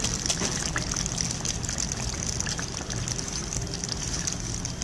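Soybean chunk curry simmering in a steel kadhai: a soft, steady bubbling hiss with faint scattered small pops.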